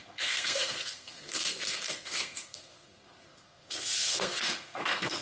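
Scissors snipping through folded paper in short, quick cuts, in two bursts with a pause of about a second between them.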